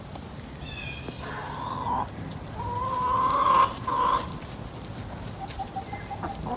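Partridge Cochin hens calling: a few drawn-out calls, the longest about a second, then a quick run of short clucks near the end.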